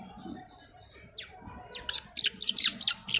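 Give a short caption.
Grey francolin chick giving sharp, falling peeps while held in the hand.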